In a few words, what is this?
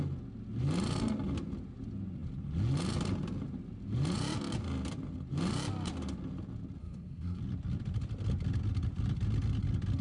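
car exhaust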